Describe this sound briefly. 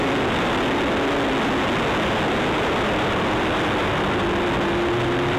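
OS .55AX two-stroke glow engine of a model trainer aircraft in flight, heard from a camera on its wing, its pitch sliding up and down as the throttle and airspeed change. A loud, steady rush of air over the camera runs under it.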